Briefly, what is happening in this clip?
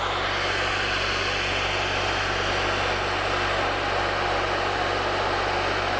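Wood lathe running steadily with a constant motor hum and an even rushing whir while a bottle-stopper blank is sanded on it.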